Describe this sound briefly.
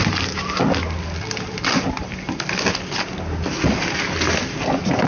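Scissors snipping through packing tape and bubble wrap crinkling as it is pulled off a cardboard shipping box, in irregular rustling bursts.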